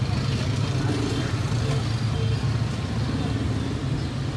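Street ambience: a steady low rumble of passing traffic with faint voices in the background.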